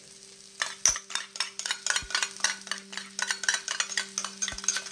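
Cooking utensils clinking and scraping rapidly against a wok in stir-frying, starting about half a second in, over a steady low hum.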